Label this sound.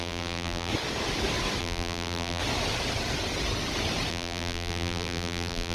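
waterfall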